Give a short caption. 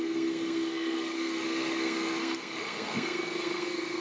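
Neje Master 7W diode laser engraver running.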